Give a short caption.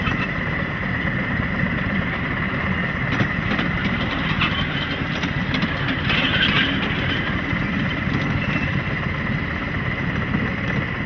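Oil-fired 3-inch-scale live steam locomotive running along the track with a continuous rumble.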